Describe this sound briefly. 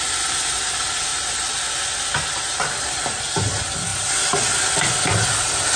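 Chopped tomatoes sizzling steadily in butter with onion and ginger-garlic in a stainless steel saucepan.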